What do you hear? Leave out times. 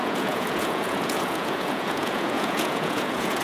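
Steady rushing of a fast-flowing river, an even wash of water noise with faint scattered ticks.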